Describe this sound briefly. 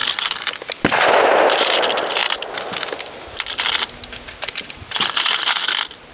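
9mm cartridges clicking as they are pressed one by one into translucent ETS Glock magazines, with loose brass cartridges rattling as they are picked from a pouch.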